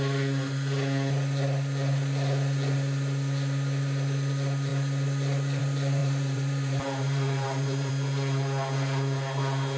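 Small handheld rotary carving tool running with a steady hum while its bit grinds away at a small piece of wood.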